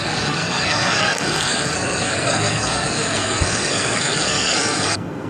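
Floodwater rushing past in a heavy torrent: a steady, dense rush of water that cuts off abruptly a little before the end.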